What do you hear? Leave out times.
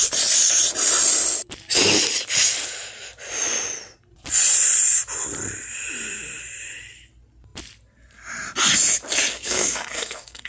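A person voicing dinosaur roars and hisses for toy dinosaurs in a play fight.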